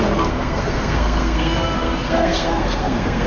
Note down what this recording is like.
starting from the staircases of the underground railway platform, to the arrival hall. exit outside on to the square and heading into the direction of the bus stops & taxistands.